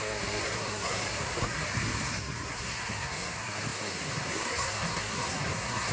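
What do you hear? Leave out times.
New Holland CX860 combine harvester working in wheat: a loud, steady engine drone under a broad rushing noise from the threshing machinery.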